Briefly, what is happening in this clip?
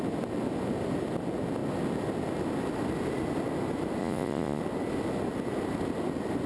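Wind rushing over a GoPro mounted on a Skywalker FPV model plane in flight, with the steady drone of its electric motor and propeller and a faint high whine.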